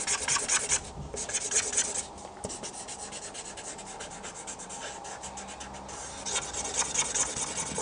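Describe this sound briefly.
Felt-tip marker scribbling back and forth on paper as a picture is coloured in: quick, rasping strokes in stretches with short pauses, and a couple of sharp clicks.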